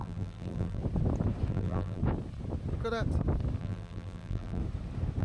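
Strong wind buffeting the microphone: a steady, loud low rumble that never lets up. A single short spoken word cuts through it about two and a half seconds in.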